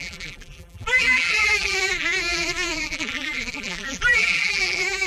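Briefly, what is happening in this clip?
Newborn baby crying in long wavering wails.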